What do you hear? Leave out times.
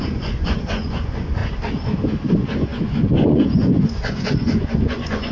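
Steam locomotive approaching with a train of coaches, its exhaust beating in rapid, even chuffs over a low rumble.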